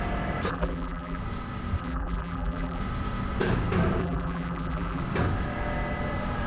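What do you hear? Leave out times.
Baumkuchen spit oven running.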